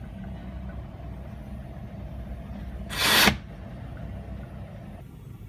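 Pressure safety valve briefly opened by hand in a manual test, giving one short, loud hiss of released pressure about two and a half seconds in, over a steady low hum.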